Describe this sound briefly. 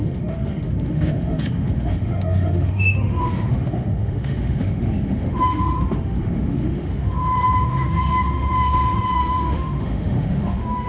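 Narrow-gauge train heard from a riding carriage: wheels rumbling and clicking over the rail joints.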